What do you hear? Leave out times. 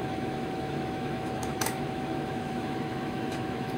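Sony RX100-series compact cameras' shutter buttons pressed and shutters firing.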